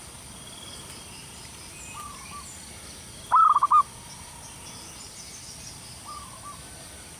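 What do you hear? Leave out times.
Zebra dove (perkutut) calling.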